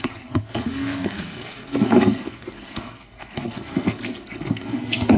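Cardboard shipping box being rummaged: flaps and a shoebox rustling, scraping and knocking against the cardboard, with a couple of louder knocks about two seconds in and near the end as the shoebox is lifted out.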